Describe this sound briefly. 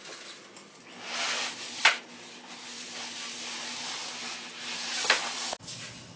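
Handling noise with rustling and two sharp knocks as a tall white flat-pack furniture panel is stood up and moved, over a low steady hum.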